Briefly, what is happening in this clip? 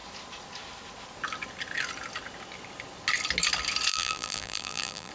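Mulled wine poured from a ladle into a glass pitcher in several short splashing pours.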